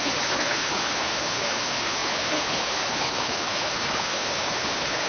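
Steady, even rushing noise with no distinct events in it, swelling in over the first half-second and then holding level.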